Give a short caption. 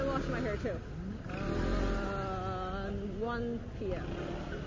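City street ambience: a steady traffic rumble as a car and a motor scooter pass close by.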